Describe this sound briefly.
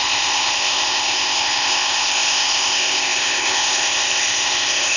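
Stihl chainsaw running at full throttle while cutting through a felled tree trunk, the engine note sagging and recovering as the chain loads up in the wood.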